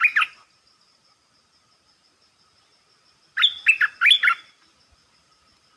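Bulbul singing in short bursts of quick, liquid up-and-down whistled notes: a three-note phrase just after the start and a longer phrase of about five notes around three and a half seconds in.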